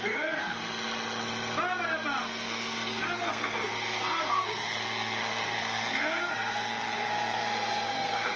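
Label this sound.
tractor engine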